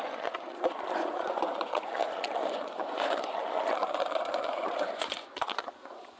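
Skateboard wheels rolling on a concrete sidewalk: a steady gritty rumble with repeated sharp clacks. Near the end come a few louder knocks as the rider falls, and then the rolling dies away.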